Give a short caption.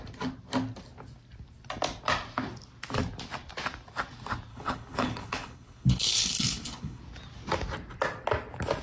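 Small T5 Torx screwdriver turning out a laptop's bottom-case screws: a run of light, irregular clicks and taps as the bit works the screw heads and tool and fingers touch the case.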